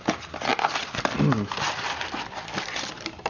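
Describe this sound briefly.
Cardboard trading-card blaster box being torn open and the foil card packs inside handled.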